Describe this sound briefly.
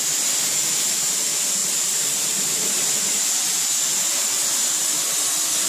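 Turmeric powder pulverizer machine running, a loud steady hiss of rushing air with no rhythm or change.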